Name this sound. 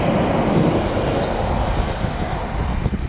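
train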